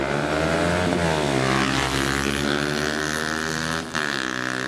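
Suzuki GSX250R motorcycle engine and exhaust accelerating, its pitch climbing through the revs, with a short drop and break about four seconds in.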